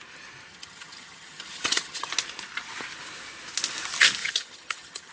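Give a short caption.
Irregular clicks, taps and rustling in a small room.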